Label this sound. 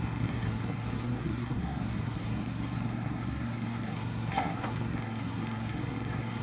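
excavator engine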